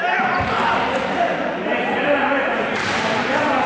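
Several young people's voices talking and calling out together, echoing in a large sports hall, with a dull knock just over half a second in and a sharp crack about three seconds in.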